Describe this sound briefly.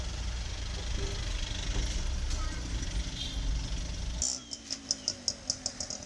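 Low steady rumble of a car driving, heard from inside the cabin.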